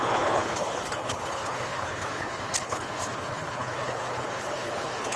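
Steady diesel engine drone and cab noise inside a Volvo 880 semi-tractor running bobtail, with a single short click about three seconds in.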